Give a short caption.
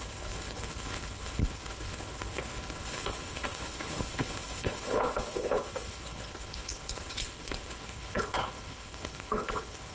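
Hiss and crackle of an old 1960 film soundtrack over silent opening credits, with scattered clicks and pops.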